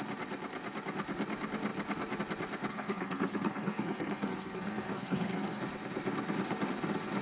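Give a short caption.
Metal lathe turning a rusty steel faceplate, the tool cutting it with a steady high whistle over the running machine.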